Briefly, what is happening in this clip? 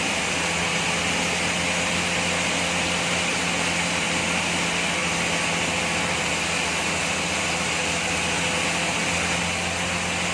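MSRTC bus diesel engine running steadily under load, heard from inside the driver's cabin.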